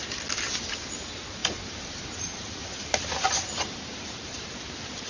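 Scattered light knocks, crackles and crunches as a wooden pole is handled and leaned against a fallen ridge log of a lean-to, with footsteps in snow, over a steady faint hiss.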